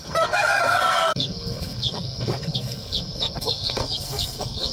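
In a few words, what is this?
chicken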